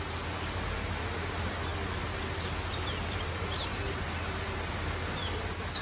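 Steady background hiss and low hum, with faint quick high chirps scattered through the second half that gather into a short cluster just before the end.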